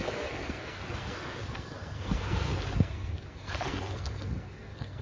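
Wind buffeting the microphone over small waves lapping in shallow bay water, rising and falling in gusts.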